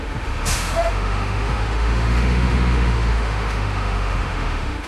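Simulated heavy diesel truck sound from a remote-control truck: an engine running low and steady, swelling in the middle and fading near the end, with a sharp air-brake hiss just under a second in.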